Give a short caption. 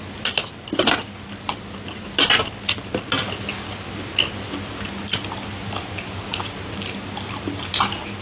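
Close-up chewing of a chewy tapioca-starch snack (cimin cilor) with mayonnaise.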